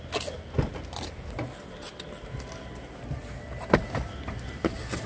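Someone getting into a car's back seat through an open rear door: light footsteps and small clicks, then one sharp knock about three and a half seconds in, over a low steady hum.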